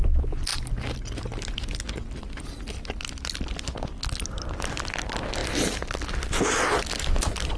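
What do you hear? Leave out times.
Close-miked chewing and biting into a black squid burger.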